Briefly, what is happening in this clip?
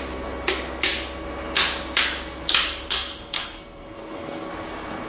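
Plastic snap clips of a Dell Inspiron 15 5000 laptop's display bezel clicking into place as the bezel is pressed down around the screen.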